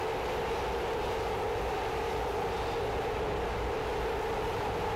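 PATH train car running at speed, heard from inside the car: loud, steady rumbling running noise with a steady droning tone from the wheels and traction motors.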